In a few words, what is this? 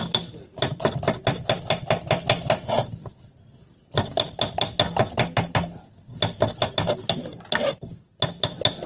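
knife chopping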